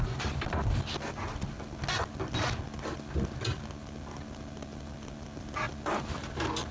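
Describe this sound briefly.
Scattered knocks, clunks and rattles of a school bus emergency window being handled and worked out of its frame.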